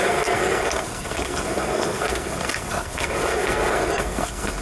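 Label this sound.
iron on paper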